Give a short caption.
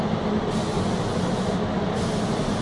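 Automatic spray painting machine applying PU finish over a steady machinery hum.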